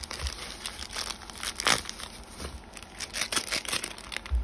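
Plastic drink sachets crinkling as they are handled, in irregular crackles with a louder one about two seconds in.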